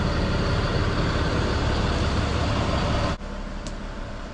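Fire rescue boat's engines running steadily under way, a loud rumble heard out on the open deck. About three seconds in it cuts abruptly to a quieter engine hum inside the wheelhouse.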